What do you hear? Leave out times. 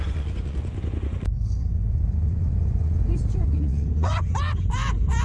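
Polaris RZR side-by-side engine idling with a steady low rumble, heard from the cab.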